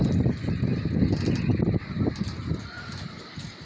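Gusty wind buffeting the microphone, a rough low rumble that eases about two seconds in.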